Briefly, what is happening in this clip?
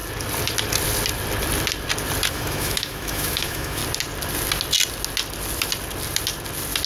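Roller-ski pole tips striking wet asphalt.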